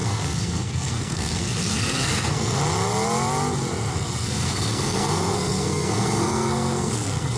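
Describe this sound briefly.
Engines of several derby trucks revving at once, their pitches climbing and falling over and over above a steady low engine drone.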